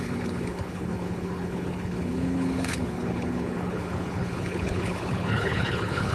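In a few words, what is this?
traffic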